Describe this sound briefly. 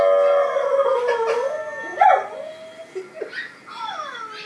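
An Australian Kelpie howling, a series of long howls that start high and slide down in pitch, with short breaks between them.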